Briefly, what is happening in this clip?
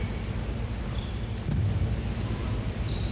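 Badminton rally.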